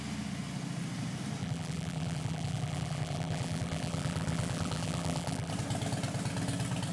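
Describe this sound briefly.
Harley-Davidson Street Glide's air-cooled V-twin idling steadily just after being started, heard close to the exhaust.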